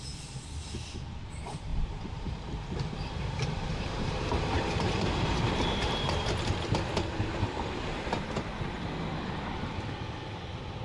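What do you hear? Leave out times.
Vossloh Citylink tram-train running on jointed track.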